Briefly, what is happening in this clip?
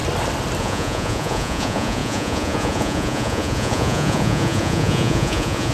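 Heavy rain pouring down on paving and parked vehicles: a steady, dense hiss full of fine drop ticks.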